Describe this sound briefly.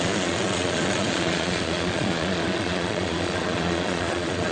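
Freight train tank cars rolling past close by: a steady rumble of wheels on the rails that holds even throughout.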